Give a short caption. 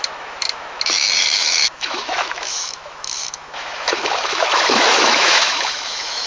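A fly reel's click-and-pawl drag buzzing loudly as line is pulled off fast, typical of a hooked salmon running.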